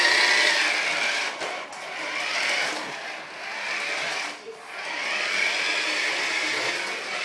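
Toy RC car's small electric motor whirring as the car drives and spins, speeding up and easing off, with a brief drop about four and a half seconds in.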